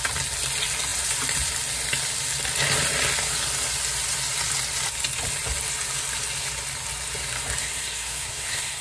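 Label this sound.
frying food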